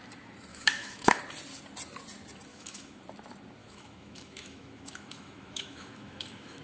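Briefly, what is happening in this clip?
Handling sounds from dolls and snack pieces on a hard stone floor.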